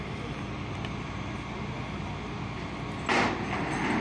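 Steady hum of street traffic and idling vehicles. About three seconds in, a sudden loud rush of noise breaks in and fades over about a second.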